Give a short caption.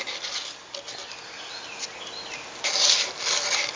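Sandpaper rubbed back and forth by hand around the edge of a hole cut in a wooden board: rapid scratchy strokes in two bouts with a short pause between, smoothing the cut edge.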